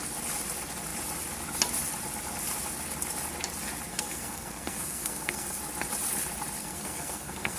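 Shrimp sizzling in butter in a frying pan, a steady hiss, with a few sharp clicks of a wooden spatula against the pan as they are stirred.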